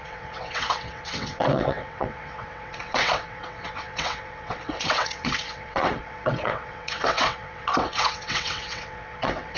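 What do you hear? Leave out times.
Hands handling trading cards, card packs and a cardboard box on a tabletop: irregular clicks, taps and rustles of differing loudness, with no steady rhythm.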